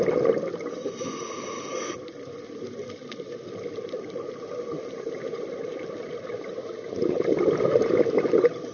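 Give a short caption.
Scuba diver breathing through a regulator, heard underwater.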